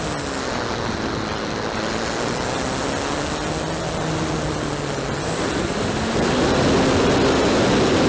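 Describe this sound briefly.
A radio-controlled Piper Cub model's motor and propeller, heard from a camera on board, running with its pitch rising and falling as the throttle changes, under heavy wind noise on the microphone.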